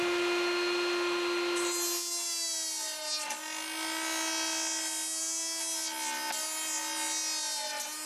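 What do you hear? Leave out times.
Benchtop table saw running, its blade cutting a notch into a small wood strip.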